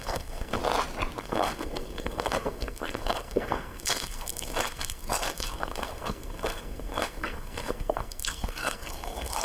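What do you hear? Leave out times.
Close-miked chewing of crisp fried Vietnamese spring rolls (chả giò) with rice-paper wrappers, eaten wrapped in lettuce and herbs: a long run of very crunchy bites and crackling chews.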